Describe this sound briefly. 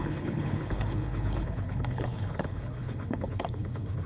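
Wind and handling rumble on a body-worn camera's microphone as the wearer moves through the undergrowth.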